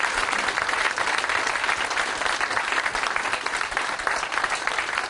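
Audience applauding steadily, many hands clapping at the end of a talk; the sound cuts off abruptly near the end.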